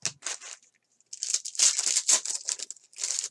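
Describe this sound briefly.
Foil trading-card pack wrappers being torn open and crinkled in hand, one pack after another.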